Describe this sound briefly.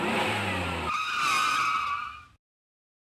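Vehicle engine revving in repeated rising sweeps.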